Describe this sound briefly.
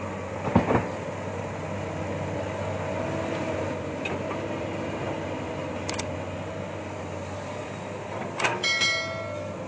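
Komatsu PC200 hydraulic excavator running steadily as it digs rocky soil, with several sharp metallic clanks from the bucket striking stones.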